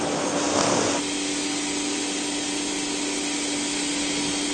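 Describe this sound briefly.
ProFlow PM2000 electric pressure washer running with a steady motor hum, its water jet hissing on a car's hood as it rinses off soap residue.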